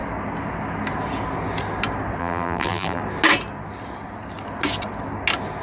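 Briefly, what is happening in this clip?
Metal spoon stirring the top of a mash in a stainless steel brewing kettle, clinking and scraping against the pot in irregular knocks.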